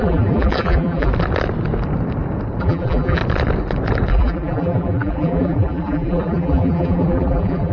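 Bicycle being ridden: a steady rush of wind and tyre noise, with two spells of sharp rattling clicks, about a second in and again around three and a half seconds in.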